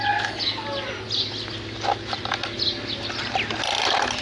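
Birds chirping and fowl clucking in the background, with sharp knocks from plastic toy trucks and a dense scraping rattle about four seconds in as they are pushed through wet mud and grit.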